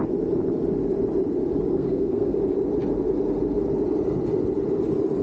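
Street luge wheels rolling fast on asphalt: a steady, loud low roar, with a few sharp clicks right at the start.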